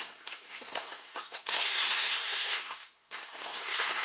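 Gift wrapping paper being torn and crinkled off a box, with a loud continuous rip lasting over a second about halfway through, then a brief dropout.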